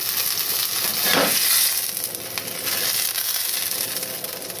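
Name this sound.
frying butter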